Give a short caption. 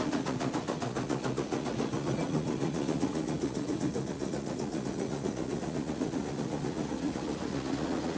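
Steam traction engine running, with a fast, even exhaust beat over a steady mechanical clatter and hiss of steam.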